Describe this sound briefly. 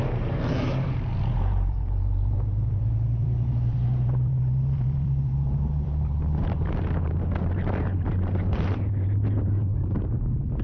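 The engine of the car being driven runs low and steady at cruising speed.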